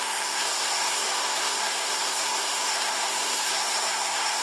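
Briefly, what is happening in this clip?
Wells Index CNC milling machine's spindle running an end mill through wood under program control, a steady whine and hiss.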